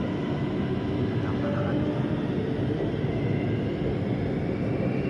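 Inside a Bangkok MRT Blue Line metro train pulling away on elevated track: steady running rumble and wheel noise, with a faint motor whine rising in pitch as the train gathers speed.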